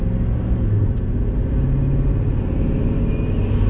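Turbocharged 2003 Ford F-150's engine running with a steady low drone as the truck drives, heard from inside the cab.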